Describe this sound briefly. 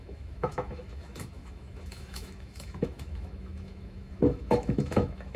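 Firewood being split by hand.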